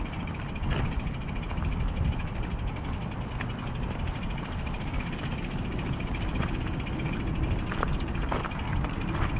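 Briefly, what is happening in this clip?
Mountain e-bike's rear freehub ticking rapidly and steadily as the bike coasts slowly over dry grass and dirt, over a low rumble, with a few louder clicks.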